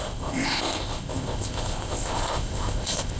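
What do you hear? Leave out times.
Handling noise from working on a laptop LCD panel: about five sharp light clicks over soft scraping and rustling.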